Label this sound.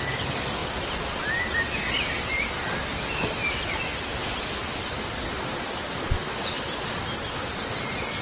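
ambience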